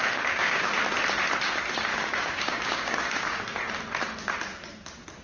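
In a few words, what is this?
applause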